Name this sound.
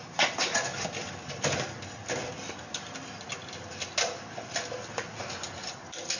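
gate lock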